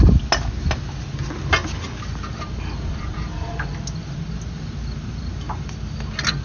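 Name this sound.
wrench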